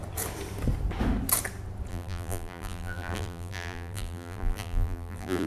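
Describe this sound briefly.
Close-up eating sounds of a man eating fish and rice with his fingers: chewing, lip smacks and small wet clicks.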